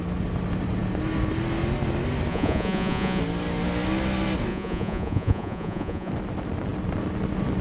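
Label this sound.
race car engine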